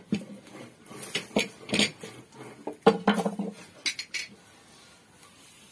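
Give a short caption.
Kitchen utensils clinking and knocking against metal cookware and dishes while börek is turned and greased during cooking.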